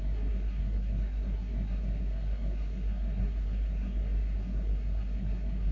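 Toyota Land Cruiser Prado engine idling steadily, heard from inside the cabin: a low, even hum that does not rise or fall.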